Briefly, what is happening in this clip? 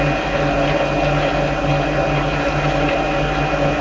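Small metal lathe running with its chuck spinning: a steady motor-and-gear whine over a low hum.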